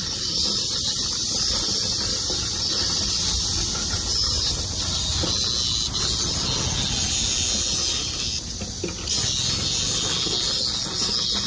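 Chorus of black cicadas (Cryptotympana atrata) buzzing, a loud, steady, high hiss that dips briefly about eight and a half seconds in.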